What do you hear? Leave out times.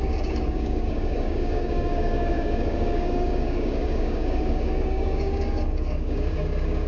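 Turbocharged five-cylinder engine of an Audi Sport Quattro S1 rally car heard from inside the cabin. It runs at moderate revs.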